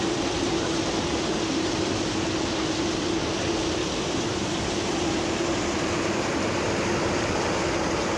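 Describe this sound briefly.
Cruise boat's engine running steadily at speed, a constant drone with the rush of churned water and wake beneath it.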